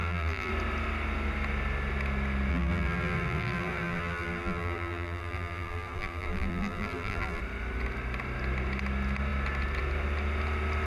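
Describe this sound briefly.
Motorcycle engine under way through a series of bends, its pitch climbing as the throttle opens and dropping as it eases off, with several short dips where the rider shifts or rolls off for the next corner.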